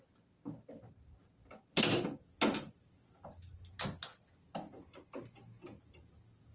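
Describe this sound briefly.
Hand tools working on wiring inside a metal breaker panel: irregular sharp clicks, snips and knocks of pliers or wire strippers against wire and the panel box.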